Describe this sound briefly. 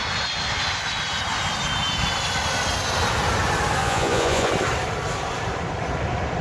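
Boeing 757 twin jet engines on final approach, growing steadily louder as the airliner comes in low. A high whine slides down in pitch as it passes overhead and touches down.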